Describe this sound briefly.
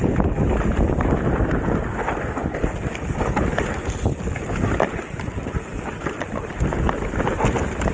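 Mountain bike riding fast down a dirt forest singletrack, recorded on a helmet-mounted action camera: wind buffets the microphone in a constant low rumble, over which the bike rattles and knocks on the bumps of the trail.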